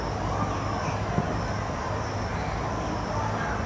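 Steady outdoor background noise with a low hum like distant traffic, faint far-off voices, and a faint high hiss that pulses on and off.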